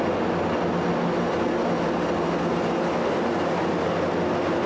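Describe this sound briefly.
MBTA HSP46 diesel locomotive and its bi-level commuter coaches moving past slowly, with steady loud engine rumble and rolling-stock noise.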